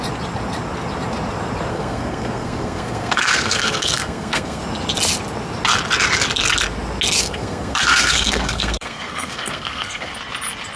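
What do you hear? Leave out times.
Clinking and rattling of small hard objects being handled, in several bursts with sharp clicks. It is followed, after an abrupt change, by a quieter background with faint short high-pitched chirps.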